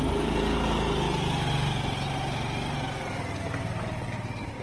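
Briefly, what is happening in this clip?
Small motor scooter engine.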